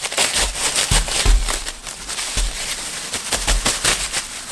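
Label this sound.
plastic wrap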